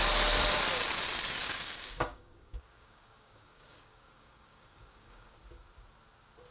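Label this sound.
drill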